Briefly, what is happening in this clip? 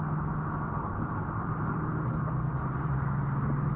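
An engine running steadily with a low hum.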